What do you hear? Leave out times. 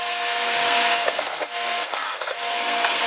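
Workshop sounds of hand-tool and drill work at a wall, played back sped up: a steady high-pitched whine over a loud hiss, with many rapid knocks, scrapes and clicks.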